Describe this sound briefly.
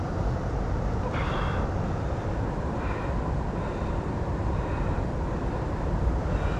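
Steady rushing background noise, heaviest in the low end.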